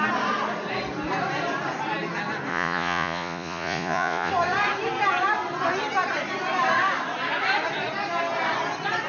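Crowd chatter: a group of women talking and laughing at once, many overlapping voices with no single speaker standing out.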